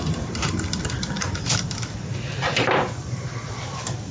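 A screwdriver and small metal parts clicking and scraping as a screw is driven in by hand. The clicks are light and irregular, with one louder scrape about three seconds in.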